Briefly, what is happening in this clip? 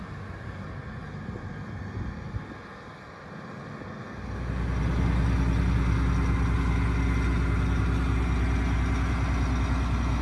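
John Deere 8640 four-wheel-drive tractor's six-cylinder turbo diesel engine running as the tractor is driven.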